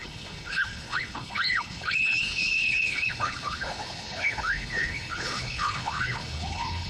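Young children shrieking and squealing as they run. There are short high yelps, then one long high scream about two seconds in, followed by quieter, chirpy calls.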